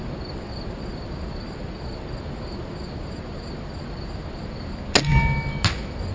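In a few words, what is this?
crossbow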